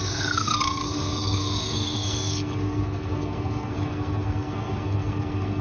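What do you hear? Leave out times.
Wood lathe running with a steady hum, spinning a small wooden drawer knob in a chuck while hand turning tools cut it, the cutting coming and going as a scratchy hiss.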